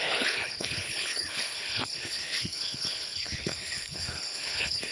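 Insects chirring steadily in the background, with irregular footsteps and light knocks while someone walks.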